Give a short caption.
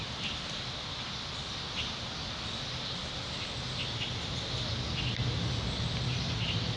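Outdoor ambience of small birds chirping repeatedly over a steady background hiss.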